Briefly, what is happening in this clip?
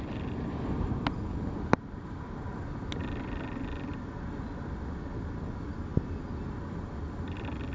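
Union Pacific freight train rolling slowly past: a steady low rumble of wheels on rail, with scattered sharp clicks and knocks and short patches of higher hiss.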